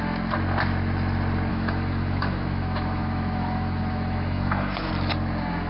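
Takeuchi mini excavator's diesel engine running steadily, with a few sharp clicks and knocks from the machine working, the loudest about half a second in and again about four and a half seconds in.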